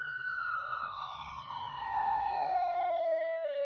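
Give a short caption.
Emergency-vehicle siren wailing.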